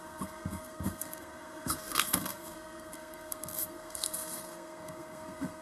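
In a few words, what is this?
pencil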